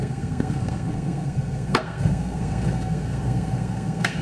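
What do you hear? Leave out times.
Gelato machine's motor running steadily, a low hum with a thin whine, as it churns gelato in its steel bowl with chocolate sauce being mixed through.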